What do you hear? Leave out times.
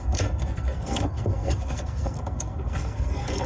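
A fuel line quick-connect fitting being worked loose by hand with a fuel disconnect tool: scattered clicks, rubbing and scraping of plastic and metal, with a few sharper clicks, over a steady low rumble.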